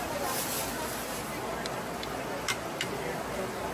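Steady background murmur of an open-air restaurant, with two sharp clicks close together near the end.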